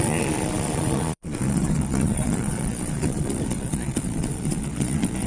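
Trials motorcycle engine running as a rider works the bike over a rock step, with a brief dropout at a cut about one and a half seconds in.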